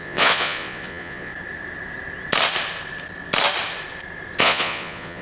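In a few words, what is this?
air pistol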